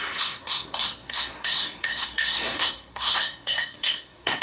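A metal spoon scraping a plate and stirring coleslaw in a glass bowl: a steady run of scrapes and clinks, about three a second.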